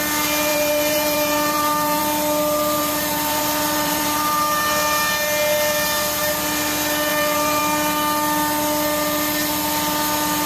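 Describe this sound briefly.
CNC router spindle running steadily, its bit cutting into a wooden handrail wreath fitting turned on the 4th (rotary) axis.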